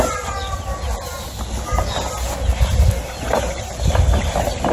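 Plastic wheels of a Bobby-Car ride-on toy knocking and clattering irregularly as it rolls over a bumpy lawn. A short high-pitched call sounds once, about a quarter of a second in.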